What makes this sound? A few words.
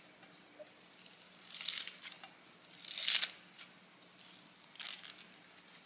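kitchen scissors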